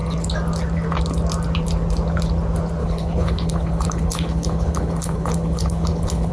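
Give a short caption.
Kitten chewing wet cat food chunks from a bowl: faint, quick, irregular eating clicks over a steady low hum.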